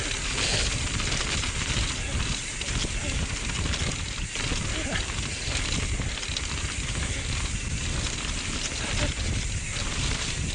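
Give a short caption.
Wind buffeting an action-camera microphone on a mountain bike descending fast, with the tyres rolling over a packed dirt trail and scattered small knocks and rattles from the bike.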